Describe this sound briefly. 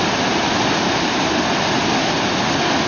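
River in flood rushing over a weir and churning as whitewater below it: a loud, steady rush of water.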